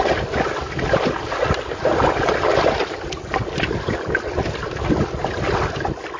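Sea water sloshing and lapping against the hull of a small outrigger boat, with wind gusting on the microphone.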